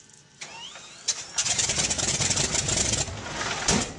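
Large radial aircraft engine cold-starting. About a second in it starts firing in a fast, ragged stutter of sharp pops that runs for a couple of seconds. It eases off, then a single loud bang comes just before the end.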